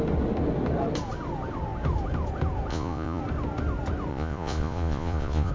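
Police car siren in a fast yelp, sweeping up and down about three times a second from about a second in, with a slower wailing tone rising and falling beneath it. It is heard from inside the pursuing patrol car over steady road and engine noise.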